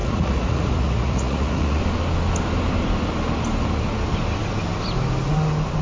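A motor vehicle's engine runs at low speed, a steady low hum that steps up slightly in pitch about four and a half seconds in. A few faint, short high chirps sound over it.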